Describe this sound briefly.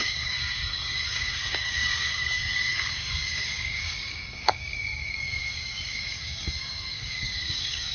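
Steady high-pitched buzzing drone of forest insects, wavering slightly in pitch.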